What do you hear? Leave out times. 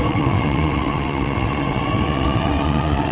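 A Z 50000 (Francilien) electric multiple unit pulling out and accelerating away.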